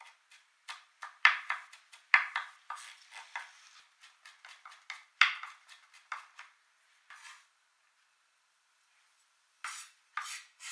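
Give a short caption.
Cleaver knife chopping garlic on a bamboo cutting board: clusters of quick, sharp knocks of the blade on the wood.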